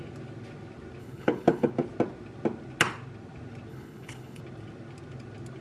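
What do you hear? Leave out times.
Eggs cracked into a ceramic frying pan and frying.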